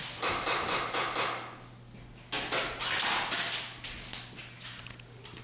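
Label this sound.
airsoft gun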